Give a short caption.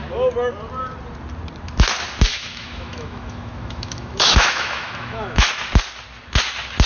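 Civil War-style percussion rifle-muskets going off one at a time rather than in a volley: about ten sharp cracks at uneven intervals, some in quick pairs.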